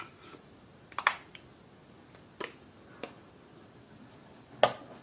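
About half a dozen sharp clicks and light taps from handling a wooden knife sheath: its pin being fitted and the sheathed chef's knife being laid into its presentation case. The loudest clicks come about a second in and again about four and a half seconds in.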